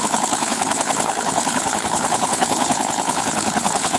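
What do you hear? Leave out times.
Bell UH-1 Huey helicopter running on the ground, its turboshaft engine and main rotor turning at a steady pace, with a thin, high, steady turbine whine over the rotor noise.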